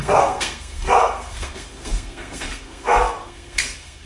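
A pet dog barking three times: two barks about a second apart, then one more after a pause of about two seconds.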